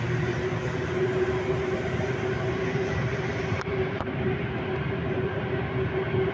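Passenger train running, heard from inside the carriage: an even rolling rumble with a steady hum over it.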